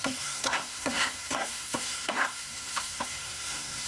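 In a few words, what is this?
frying onions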